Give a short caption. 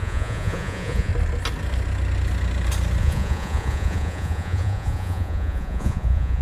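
Low, steady background rumble, with a few brief sharp clicks.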